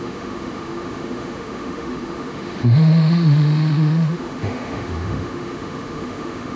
My dog is adorable whether she's sleeping or awake.